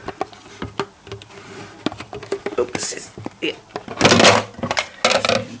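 Plastic clicks and knocks of a Brita filter bottle and its lid being handled right by the microphone, with a loud rubbing noise a little past four seconds in.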